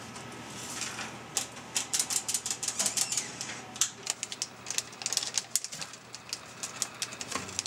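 Plastic seasoning sachet crinkling as it is torn and squeezed over a cup of instant noodles: a run of irregular sharp crackles starting about one and a half seconds in.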